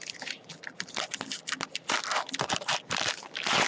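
Gold foil wrapper of a trading card pack crinkling and being torn open by hand. It makes a run of irregular crackles, and the loudest rip comes near the end.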